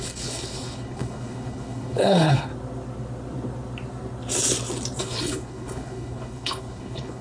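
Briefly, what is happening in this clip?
A person eating noodle soup with chopsticks: several short slurps and chewing sounds at irregular intervals.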